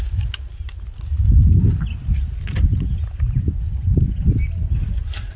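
Guamúchil tree branches being shaken with a long hooked pole, giving scattered light clicks and rustles as dry pods drop. Under it runs a low rumble that swells about one and a half seconds in.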